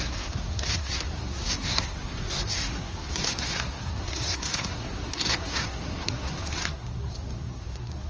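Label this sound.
knife cutting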